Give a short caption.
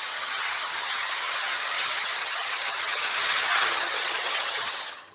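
Model electric train running past on its track: a steady rushing rumble of metal wheels on rail that builds as it nears.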